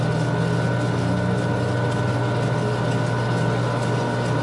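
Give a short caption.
Electric motor of a glass lap wheel running steadily with a low hum and a thin high whine, spinning a plywood platform.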